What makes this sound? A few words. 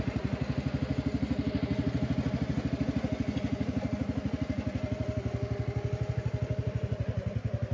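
tractor engine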